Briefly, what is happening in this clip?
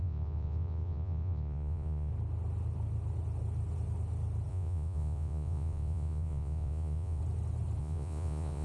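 Paramotor's Polini Thor 130 single-cylinder two-stroke engine droning steadily in flight, with wind rumbling on the microphone. The engine's pitch shifts slightly a couple of times.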